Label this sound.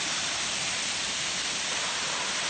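waterfall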